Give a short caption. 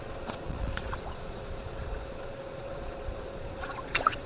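Water splashing in short bursts, several times, as someone wades and sweeps a net through a river, over a steady high-pitched whine, with a few sharp clicks.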